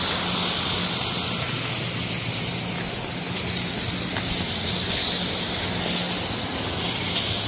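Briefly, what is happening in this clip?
Pop-up lawn sprinkler spray heads hissing steadily as they spray water over the grass, a zone of an automatic irrigation system running.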